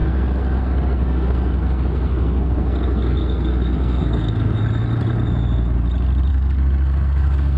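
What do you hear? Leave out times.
Military vehicle engine running loud and steady.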